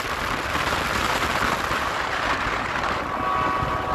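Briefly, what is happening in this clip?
Steady rumble and wind noise beside a moving freight train. Later the lead locomotive, BNSF C44-9W 768, sounds its air horn for a grade crossing.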